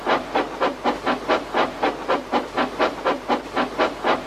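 Steam locomotive chuffing, an even run of puffs at about four a second.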